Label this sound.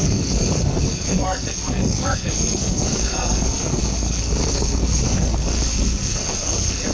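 boat engine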